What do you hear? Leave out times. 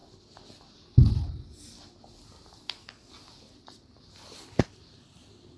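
Fabric rustling as a cloth cover is handled over a metal basin.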